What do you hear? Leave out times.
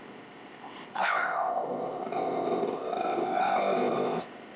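A schnauzer begging for food.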